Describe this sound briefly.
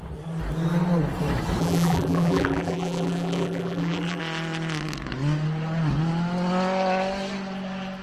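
Rally car engine revving hard on a gravel stage. Its pitch climbs and drops several times with gear changes and lifts, loudest as the car passes close.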